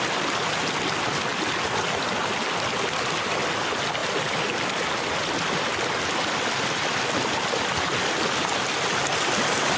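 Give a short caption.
Creek water rushing and splashing over boulders in a shallow riffle, heard close up: a loud, steady rushing.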